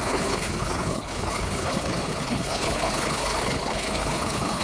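Diesel engine of a Scania flatbed lorry running steadily.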